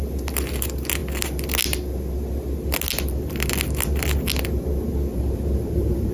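Cockatiel grinding its beak: two bouts of rapid crunching clicks, each about a second and a half long. Beak grinding like this is the sign of a content, drowsy bird settling toward sleep.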